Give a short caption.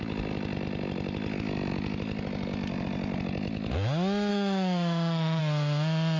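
Two-stroke chainsaw cutting through a tree trunk, its engine running steadily under load.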